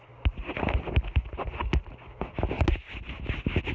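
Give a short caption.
Phone handling noise: a rapid run of knocks, rubs and crackles from fingers gripping and shifting the phone over its microphone.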